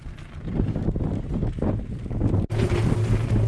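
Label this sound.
wind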